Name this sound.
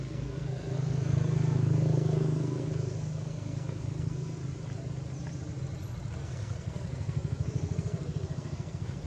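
engine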